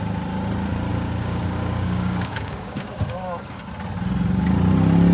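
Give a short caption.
Golf cart engine running steadily as the cart drives across the field.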